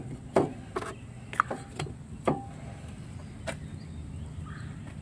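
A handful of light knocks and metal clinks, about six over the first four seconds, as tools and parts are handled and set down, with a low steady hum underneath.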